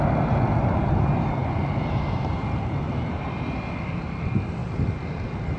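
Jet airliner passing low on its landing approach, its engine noise a steady rush with a faint high whine that slowly fades.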